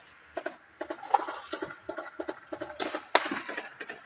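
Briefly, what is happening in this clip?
Gunfire from light and medium weapons: rapid bursts of automatic fire.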